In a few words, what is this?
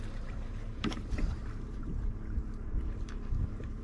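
fish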